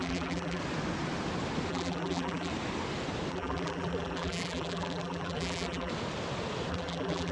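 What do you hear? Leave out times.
Mountain stream rushing over small cascades between boulders: a steady rush of white water, close by.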